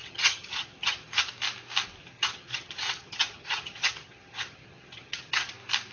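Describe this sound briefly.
Plastic 3x3 Rubik's Cube being turned by hand: quick runs of light clicks as the layers snap round, broken by short pauses.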